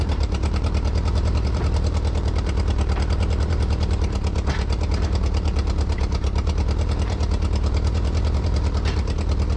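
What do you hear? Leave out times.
Gehl 4400 skid steer loader's engine running steadily as the loader arms are let down on their hydraulic lift cylinder. The engine has a slight miss, which the owner puts down to having flooded it while starting.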